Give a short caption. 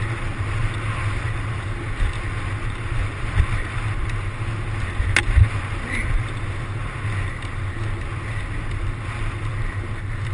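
Mountain bike rolling fast along a dirt trail: a steady rush of wind on the microphone with the rumble and rattle of the bike.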